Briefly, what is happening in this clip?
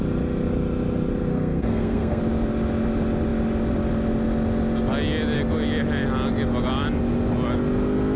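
Sport motorcycle engine under way at a steady cruise.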